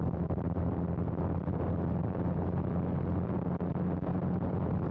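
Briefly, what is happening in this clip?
A light biplane's piston engine and propeller running steadily, with airflow rushing over an outside-mounted camera during a spin.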